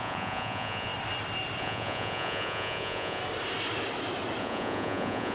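Airbus A380 airliner's four jet engines passing low on final approach: a loud, steady rush of engine noise with a faint high whine that fades out about halfway through.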